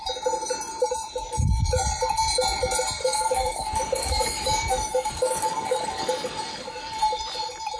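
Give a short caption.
Bells on a grazing sheep flock clanking and jingling without a break, several bells sounding together.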